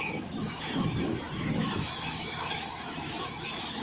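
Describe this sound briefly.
Borewell drilling rig running at the borehole.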